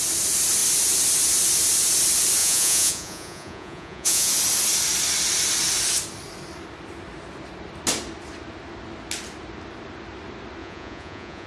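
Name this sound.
spray gun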